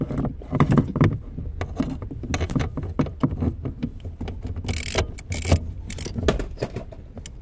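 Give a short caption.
A hand ratchet clicking in quick runs of sharp metallic clicks, with the odd knock of the tool, as fasteners are worked loose under a car's dashboard.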